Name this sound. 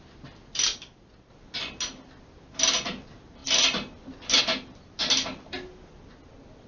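ratchet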